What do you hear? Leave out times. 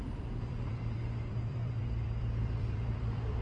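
Outdoor street ambience dominated by a steady low mechanical drone, with a faint, even background hiss over it.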